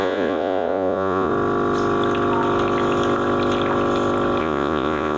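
Jura ENA 4 automatic coffee machine's water pump humming steadily as it pushes water through a newly fitted water filter during the filter rinse, with water running from the spout. The hum shifts to a higher, fuller tone a little under one and a half seconds in.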